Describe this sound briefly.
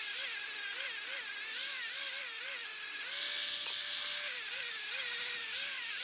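Electric angle grinder with a wire brush starting up and running against the cut ends of steel greenhouse pipe, deburring them.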